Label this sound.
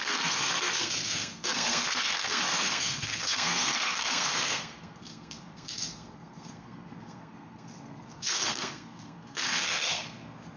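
packing tape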